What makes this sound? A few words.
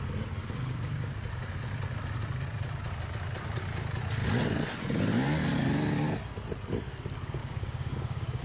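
motorcycle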